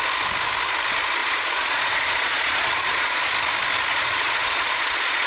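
3D-printed tank's brushless motors and printed gearboxes running as it drives, a steady whine over a rough gear noise at an even level.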